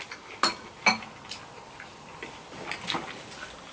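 Spoon and chopsticks clinking against ceramic bowls: a handful of separate light clicks, some with a short ring. The loudest comes right at the start.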